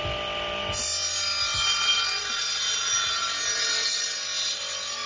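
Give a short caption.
Small benchtop table saw running, its blade spinning with a steady whine.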